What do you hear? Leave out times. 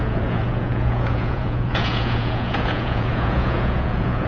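Ice hockey rink sound: a steady low hum under skates scraping on the ice.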